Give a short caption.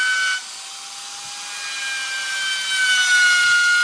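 An electric power tool working wood.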